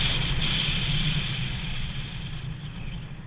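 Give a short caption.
Pickup truck engine and road and wind noise heard through a GoPro's sealed waterproof housing on the hood.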